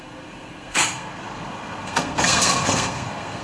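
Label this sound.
oven door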